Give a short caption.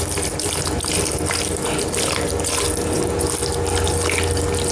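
A hand squelching and kneading raw boneless chicken pieces in a wet marinade in a bowl.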